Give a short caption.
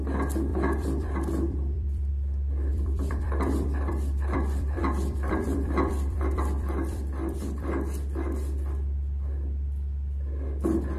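Stone grinding roller of a sil-batta scraping and crushing fresh mint leaves on a flat stone slab in rhythmic back-and-forth strokes.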